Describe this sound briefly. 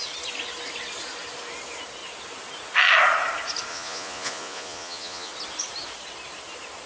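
Roe deer barking.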